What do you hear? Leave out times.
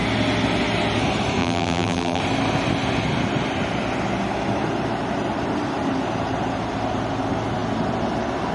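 Diesel engine of a JCB tracked hydraulic excavator running steadily as the machine works in deep mud, a low hum whose pitch changes a few times.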